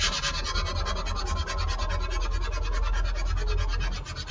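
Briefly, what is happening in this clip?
Hand sanding of dried white spackle putty on a foam RC airplane wing with sandpaper: quick scratchy back-and-forth strokes in several long runs with short pauses.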